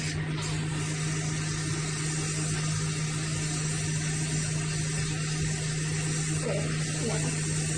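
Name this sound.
running water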